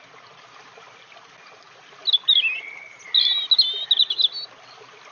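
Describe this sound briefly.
European robin singing.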